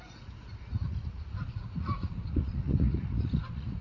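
Geese on water honking a few times. A low, uneven rumbling noise sits under them from about a second in and is the loudest part of the sound.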